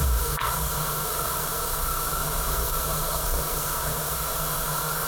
GJCR+HX Utena, Lietuva - Lake ice Andromeda
Utenos rajono savivaldybė, Utenos apskritis, Lietuva, January 2022